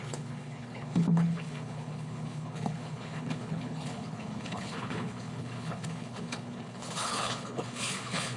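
Baby hamsters scrabbling in a plastic exercise wheel and wood-shaving bedding: small ticks and knocks, with a sharp knock about a second in and a burst of rustling around seven to eight seconds, over a steady low hum.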